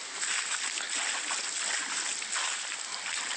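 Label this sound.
water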